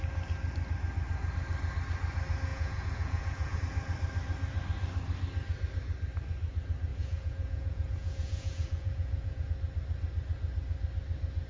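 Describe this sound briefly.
An engine idling.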